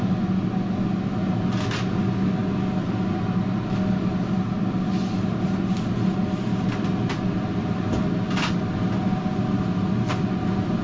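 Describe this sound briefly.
Steady machine drone with a strong low hum, kitchen equipment running in a food truck. A few light clicks and taps break through it now and then as the griddle top is wiped down with a rag.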